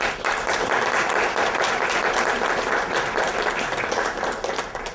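Audience applauding: many hands clapping, starting just after the opening and dying away near the end.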